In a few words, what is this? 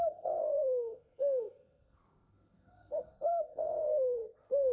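dove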